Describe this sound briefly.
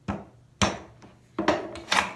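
Hand router plane cutting a rabbet in a walnut board, taking it down to depth with short scraping strokes.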